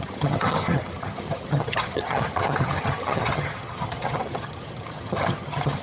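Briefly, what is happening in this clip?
Black bear rummaging at a bait barrel: irregular knocks, scrapes and crunches as it paws at the barrel and logs and pulls the barrel over onto its side.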